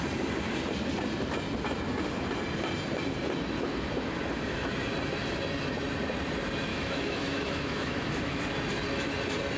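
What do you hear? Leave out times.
Freight train of flatcars and tank cars rolling past close by: a steady rumble and clatter of steel wheels on the rails.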